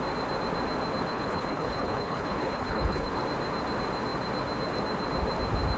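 Steady background hiss with a thin, constant high whine, and a couple of soft low thumps about halfway through and near the end.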